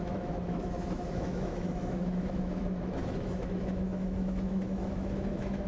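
Electric tramcar of the Manx Electric Railway running along the track: a steady drone from the traction motors and gearing over the rumble of wheels on rail, with a few light clicks.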